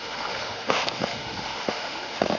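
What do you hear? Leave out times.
Water gushing out of a solar pump's discharge pipe and splashing into a pool in a dirt channel: a steady rushing splash.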